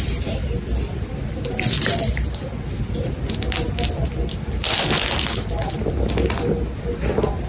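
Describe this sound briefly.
Small metallic jingling as miniature poodle puppies tug and shake their toys.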